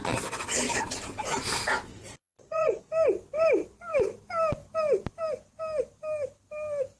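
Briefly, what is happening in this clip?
Scrabbling and knocks of a cat's paws as it leaps at a wall.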